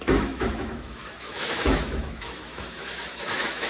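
Two dull thumps about a second and a half apart, as a person drops down onto a wooden floor into push-up position, hands landing and then feet going back, with faint shuffling after.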